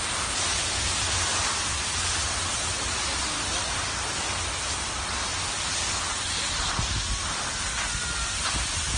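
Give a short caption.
Steady hiss of wind buffeting the microphone, with a constant low rumble underneath.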